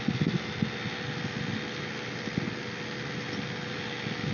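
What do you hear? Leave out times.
A truck-mounted crane's engine running steadily with a constant hum as it holds a load.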